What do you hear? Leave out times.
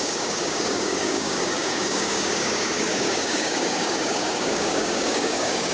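Waterfall: a wide curtain of water pouring over a rock ledge into white water, a steady rushing that grows slowly louder as the camera draws near.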